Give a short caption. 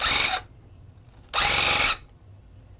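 Electric tufting gun run in short trigger taps through carpet backing.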